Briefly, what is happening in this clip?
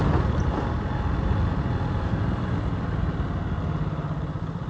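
Motorcycle engine running steadily under way, heard from the rider's seat, with road noise.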